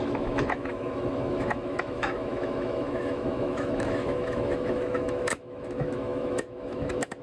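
Small clicks and taps of a 2.5-inch SSD being handled and pressed into a plastic external-drive enclosure, a few at a time with the sharpest right at the start, over a steady low hum.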